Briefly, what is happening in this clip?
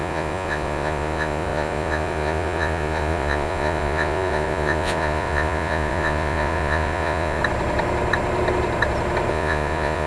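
Scania R620's V8 diesel engine running steadily as the truck drives, heard from inside the cab.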